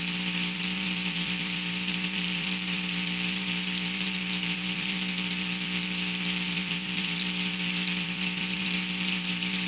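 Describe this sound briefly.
An even hiss of steady rain under a constant low electrical buzz, which is the loudest part and keeps the same pitch throughout.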